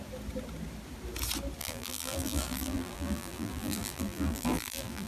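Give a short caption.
Stiff folded origami paper rustling, crinkling and clicking as the petal units are handled and pressed together, in irregular sharp snaps.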